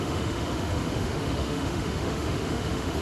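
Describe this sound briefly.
Steady rushing of a nearby waterfall, an even noise that does not change.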